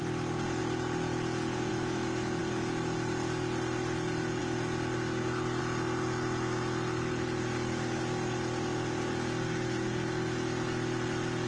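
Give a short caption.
Motorboat engine running steadily under way at cruising speed, a constant engine note with a rush of water and wind along the hull.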